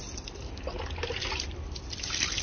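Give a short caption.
Water poured from a container onto dry grass-clipping mulch, pouring and pattering through the grass.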